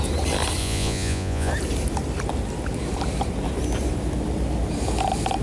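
Steady low rumble of wind and flowing creek water on a body-worn camera's microphone, with scattered small clicks and rustles as the angler handles the fly line while bringing in a fish.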